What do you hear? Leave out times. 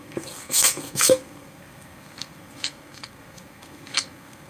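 Small clicks and scrapes from handling an aluminium mini bike pump, its threaded hose connector being twisted at the pump head.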